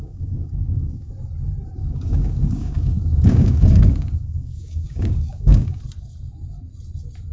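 Steady low traffic rumble, with a passing vehicle swelling and fading between about two and four seconds in. A short knock follows, then a sharp thump a little before six seconds in, the loudest sound here.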